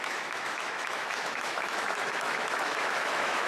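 An audience applauding: separate claps stand out at first, then the applause grows denser and a little louder about halfway through.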